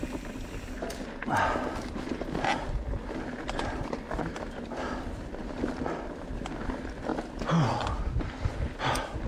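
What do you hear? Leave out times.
Mountain bike riding down a loose, rocky dirt trail: the tyres crunch over gravel and the bike rattles over bumps.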